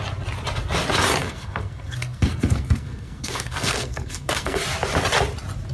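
Cardboard box flaps and plastic packaging rustling and scraping in gloved hands as a new power drill is unpacked, with a sharp knock about two seconds in.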